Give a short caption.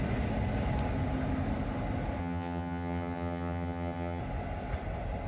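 EMD GP38 diesel-electric locomotive going by with a track-inspection car in tow.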